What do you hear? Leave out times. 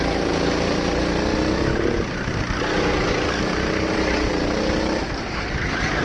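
Go-kart motor at speed, its pitch rising and falling over and over as the kart speeds up and slows through the turns.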